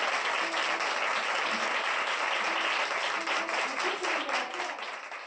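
Audience applauding: dense clapping with a few voices underneath, fading out near the end.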